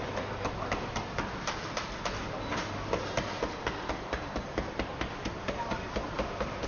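Busy market hall ambience: a quick, uneven clatter of sharp clicks and knocks, several a second, over a steady low hum and background chatter.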